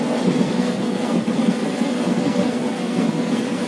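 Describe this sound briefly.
Indian Railways express passenger coach running at speed, heard from inside: a steady rumble of wheels on rail and coach body, with a constant low hum under it.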